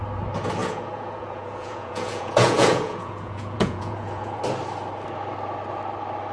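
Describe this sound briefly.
Springform cake tins set onto the wire racks of an open oven: several short metal clanks and scrapes.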